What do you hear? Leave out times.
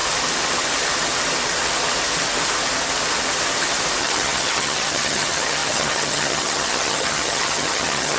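Fountain water jets rising in a ring and splashing back into a shallow pool.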